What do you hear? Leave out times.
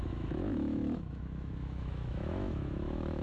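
KTM 250 SX-F dirt bike's single-cylinder four-stroke engine under way, revving up and dropping back again and again as the rider works the throttle and gears.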